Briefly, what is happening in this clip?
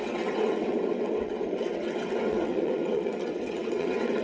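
Steady, rapid mechanical chatter with no bass, as through a laptop's small speakers.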